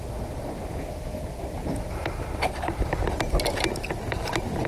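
Water splashing as a walleye is held and moved at the surface beside the boat: a quick run of about ten sharp splashes and slaps from about one and a half to four seconds in, over a steady low rumble. The fish is being revived and is starting to move.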